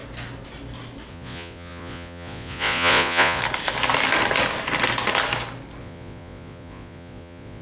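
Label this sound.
plastic bag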